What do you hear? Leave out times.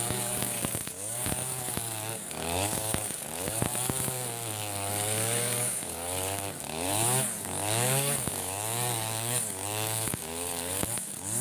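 Husqvarna 542RBS 42cc two-stroke backpack brush cutter with a nylon-line trimmer head, revving up and down over and over as the line cuts through tall grass, with sharp ticks of the line striking stems and debris.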